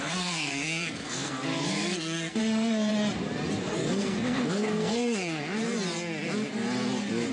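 Several motocross bikes' engines revving up and down as the riders throttle off and back on through a dirt corner, their pitches rising and falling over one another. A steadier engine note joins about two seconds in.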